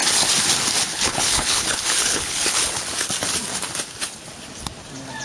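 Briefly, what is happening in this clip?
A rapid run of sharp cracks and bangs, like firecrackers, over a steady rushing hiss.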